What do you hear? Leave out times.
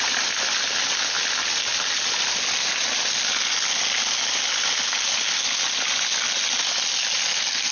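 Waterfall's steady rush of falling water.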